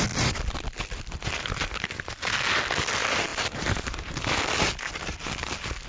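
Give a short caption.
Wide hook-and-loop (Velcro) strips being pulled apart by hand over and over: loud, crunchy crackling rips that follow one another with only brief pauses.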